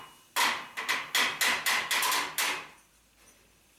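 A knife chopping on a cutting board: about a dozen sharp knocks in a quick, uneven run, each with a short ringing tone, stopping about three seconds in.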